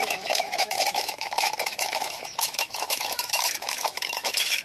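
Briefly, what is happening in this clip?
Scissors cutting through a thin aluminium drink can.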